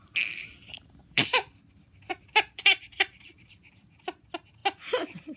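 Baby giggling in short, separate bursts, mixed with quick kissing smacks on the cheek.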